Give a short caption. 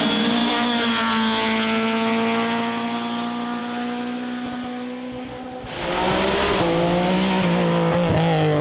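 Classic racing car engines running hard under full throttle up a hillclimb, the pitch rising and dropping as they pull through the gears. Several different cars are heard in turn, the sound changing abruptly between them several times.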